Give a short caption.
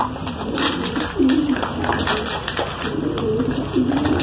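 Birds calling.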